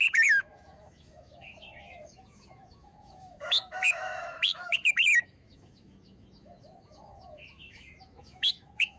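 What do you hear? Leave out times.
Red-whiskered bulbul singing.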